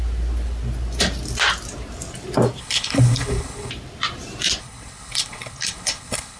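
Scissors snipping once through the tip of a plastic piping bag about one and a half seconds in, followed by scattered faint clicks and crinkles as the bag of slime is squeezed.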